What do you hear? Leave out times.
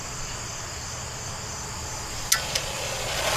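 A single sharp click.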